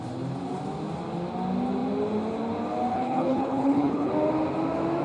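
Tokyo Metro 16000 series (4th batch) subway train's Mitsubishi IGBT-VVVF inverter and permanent-magnet synchronous traction motors whining as the train pulls away, heard inside the car. Several tones rise steadily in pitch and grow louder as it gathers speed.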